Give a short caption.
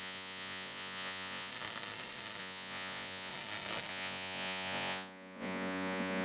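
Wire-feed welder arc running in a series of welds on steel pipe, starting and stopping sharply.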